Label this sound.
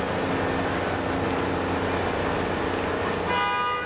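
locomotive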